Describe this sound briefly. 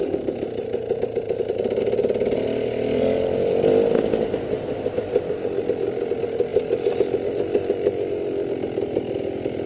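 Dirt bike engine running at low speed on a rough trail, its revs rising and falling with the throttle.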